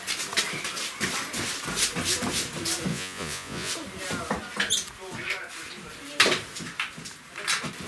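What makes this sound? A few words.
voices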